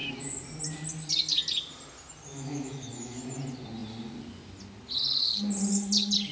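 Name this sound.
organ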